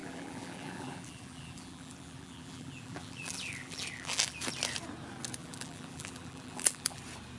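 Kitchen scissors cutting through a crusty baguette: a run of sharp clicks and crackles about three to four and a half seconds in and a sharp snip near the end, with a few handling knocks of the bread early on. Birds chirp faintly in the background.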